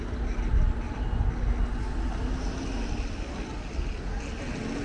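Outdoor ambience: a low, uneven rumble, with faint voices in the background.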